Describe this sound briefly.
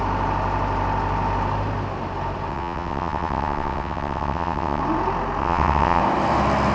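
Heavy diesel engine running close by, its revs stepping up and down several times with a steady whine over it.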